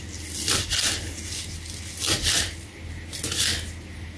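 Kitchen knife chopping a pile of fresh mint leaves on a paper-towel-covered cutting board: three pairs of soft, crisp cuts.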